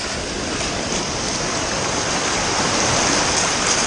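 Shallow surf washing in over wet sand, a steady rushing wash that grows slightly louder.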